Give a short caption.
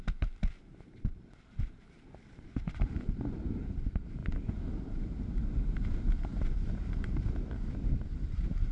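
A few clicks and knocks as the skier sets off.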